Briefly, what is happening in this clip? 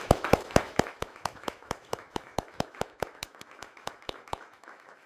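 A roomful of people applauding, with a few loud claps close by standing out over the rest.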